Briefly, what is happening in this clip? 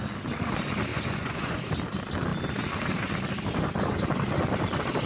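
Rushing noise of wind and surf at the shore, rising and falling without a steady tone.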